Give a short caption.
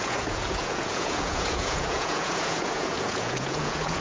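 Wind buffeting the microphone over surf on the shore.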